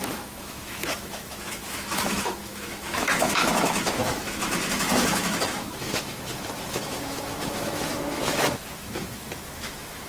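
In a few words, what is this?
sewing machine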